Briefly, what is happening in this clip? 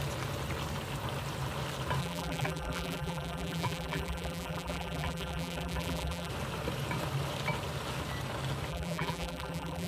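Wooden spatula stirring and turning vegetables in a pot of simmering coconut-milk stew, with scattered sharp knocks of the spatula against the pan.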